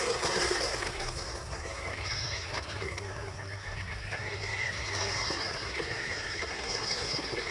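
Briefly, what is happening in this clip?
Tamiya Sand Rover RC buggy running on a dirt road: the high whine of its brushed electric motor and gears, wavering with the throttle, over the crunch of its tyres on sand and grit.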